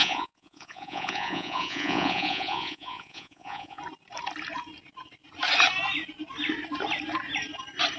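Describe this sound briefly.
Goats bleating several times in short wavering calls, over the swish and slosh of a hand stirring water in a metal basin.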